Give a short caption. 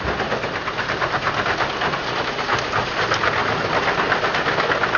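Jenz HEM 593 Cobra truck-mounted wood chipper running under load, its spiked infeed rollers drawing in tree trunks and pine branches while the wood is chipped with a continuous dense crackling clatter over the machine's engine.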